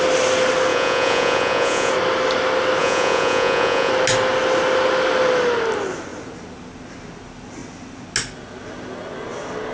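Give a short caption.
Anycubic Kobra 3D printer's stepper motors whining steadily as the print head moves down during auto-leveling.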